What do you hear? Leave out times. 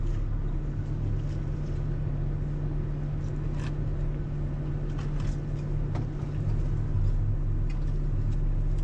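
Vehicle driving slowly along a rough dirt trail: a steady low rumble of the running vehicle, with scattered clicks and knocks.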